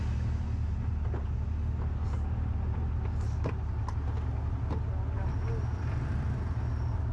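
Side-by-side UTV engine idling with a steady low rumble, picked up close by the vehicle it sits on, with a few light clicks over it.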